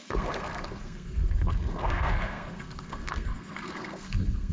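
Kayak paddle strokes in calm water as a paddleboard glides into the shallows, with water splashing and lapping at the board over a low rumble. The sound swells twice, about one and a half seconds in and again near the end.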